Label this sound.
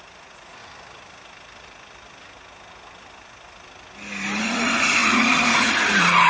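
drifting car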